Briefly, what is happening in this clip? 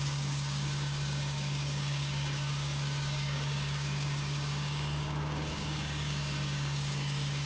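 GM 4-71 supercharged two-stroke diesel ('Screaming Jimmy') running steadily under load, driving a Frick sawmill's large circular saw as it rips a thin slab off a cedar log.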